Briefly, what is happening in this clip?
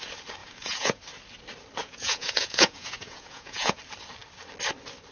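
Soft foam sides of kitchen sponges torn apart by hand into small pieces.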